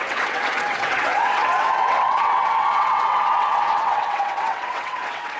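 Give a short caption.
Large audience clapping steadily.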